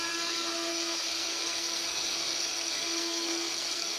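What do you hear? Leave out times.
Spindle of a DIY mini CNC router milling a wood relief with a 4 mm router bit, a steady high whine.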